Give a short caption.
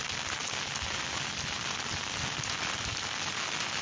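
Heavy rain falling steadily: a dense, even hiss scattered with frequent sharp ticks of drops striking nearby.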